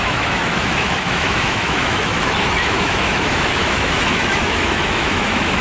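A torrent of muddy floodwater rushing and churning past in a steady wash of noise.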